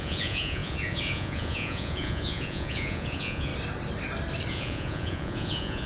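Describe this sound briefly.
Birds chirping in quick, overlapping succession: many short, high, downward-sliding calls, over a steady low background rumble.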